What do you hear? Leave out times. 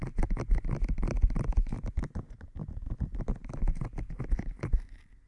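Fast tapping of fingertips and hands on the silicone ears of a binaural microphone: a dense, rapid stream of muffled low taps right at the mic.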